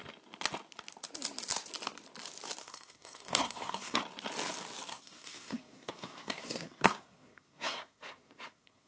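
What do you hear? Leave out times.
Clear plastic shrink-wrap being torn and peeled off a DVD case, crinkling and crackling in irregular bursts.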